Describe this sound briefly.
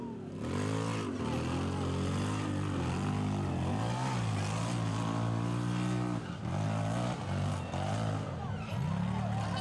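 Several side-by-side UTV engines running hard while racing, their pitch rising and falling with throttle and gear changes.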